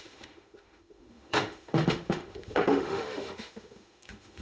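TitanPRO white polypropylene resin folding chair being handled and unfolded: a few sharp plastic knocks and clacks of the frame between about one and a half and three seconds in.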